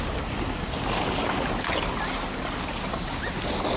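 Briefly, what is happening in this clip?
African elephants wading through floodwater: steady water sloshing and splashing, with a few short sharp splashes.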